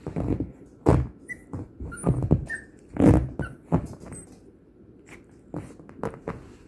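An adult Yorkshire terrier and a Yorkie puppy play-fighting, with irregular scuffling and mouthing noises and a few brief high squeaks. The loudest scuffles come about a second in and just after three seconds.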